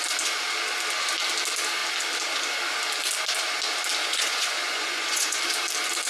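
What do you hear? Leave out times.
Tape and wrapping being peeled by hand off the swollen LiFePO4 pouch cells, which are coated in slimy goo: irregular small sticky crackles and squelches, over a faint steady hum.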